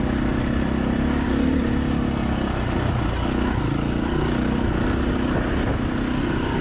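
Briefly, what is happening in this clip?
KTM dirt bike engine running steadily under way, its pitch rising and falling a little as the throttle is worked.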